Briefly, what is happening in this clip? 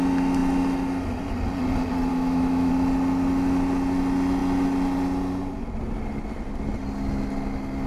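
Triumph Tiger 800's three-cylinder engine pulling under way, its pitch holding steady for stretches and stepping down at gear changes.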